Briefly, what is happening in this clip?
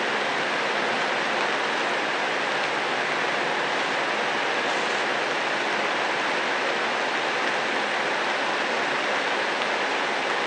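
Steady rain falling on foliage: an even hiss without breaks.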